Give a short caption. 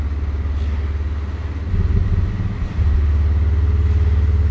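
Porsche 718 Boxster's turbocharged flat-four engine running while driving, a low drone that changes engine speed abruptly several times.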